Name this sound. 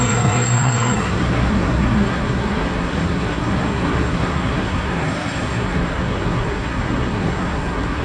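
traffic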